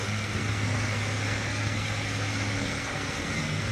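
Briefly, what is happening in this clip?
Chevrolet car driving at a steady speed, heard from inside the cabin: a steady low engine drone over road and tyre noise.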